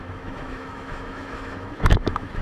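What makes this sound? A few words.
jet ski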